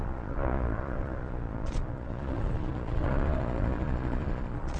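Street traffic ambience: a steady low rumble with cars swelling past twice, and three or four sharp single clicks of a DSLR shutter spaced a second or more apart.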